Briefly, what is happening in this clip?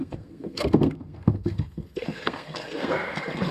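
A few knocks and bumps against a plastic kayak.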